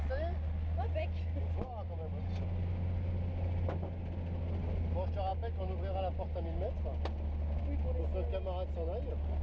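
A small propeller plane's engine and propeller droning loudly and steadily inside the cabin. The drone grows louder and deeper right at the start, with voices talking over it and a few sharp clicks.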